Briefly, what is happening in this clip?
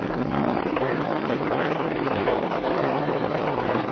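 Steady rush of wind on the microphone from the airflow of a paraglider in flight.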